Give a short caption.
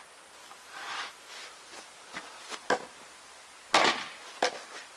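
Axe chopping firewood: sharp chops into a log round held together by a rubber strap, splitting it piece by piece.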